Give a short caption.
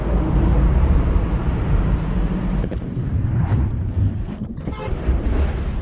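Motor vehicle and road noise, a steady rumble with hiss.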